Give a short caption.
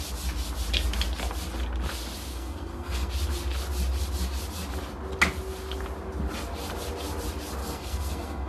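Hands shaping samsa dough around rib-meat filling on a wooden worktable: soft rubbing and shuffling of dough and skin on wood.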